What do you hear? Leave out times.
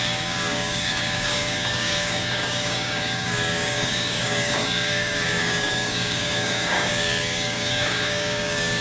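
Electric dog grooming clippers fitted with a guard comb, running with a steady buzzing hum as they cut through a puppy's thick body coat.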